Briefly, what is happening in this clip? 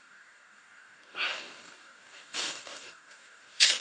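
Intermittent rustling and crackling of someone moving through forest undergrowth in stiff clothing, in several short bursts.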